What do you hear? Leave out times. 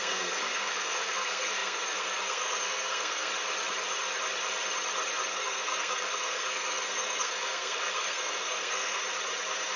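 A workshop machine running steadily, giving a constant even noise with no breaks or changes.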